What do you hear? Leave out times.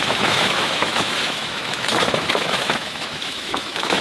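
Forest ambience with faint high chirping.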